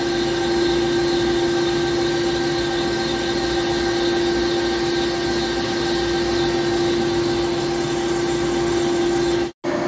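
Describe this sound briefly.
Hankook PROTEC-9NC CNC lathe running steadily while turning a forged steel shaft, a constant machine hum with several steady tones over a noise bed.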